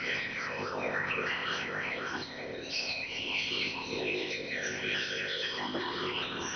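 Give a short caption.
White-rumped shamas (murai batu) singing together, a dense run of many overlapping whistled and chattering phrases.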